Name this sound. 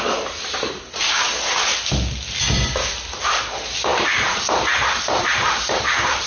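bicycle pump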